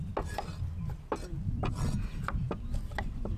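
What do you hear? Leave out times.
Knives and a cleaver chopping carrots and garlic on thick wooden chopping blocks.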